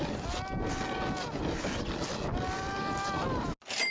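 A person's three long, high-pitched cries, each arching slightly and falling at its end, over a loud steady rushing noise. The cries come from a fallen snowboarder lying on the snow.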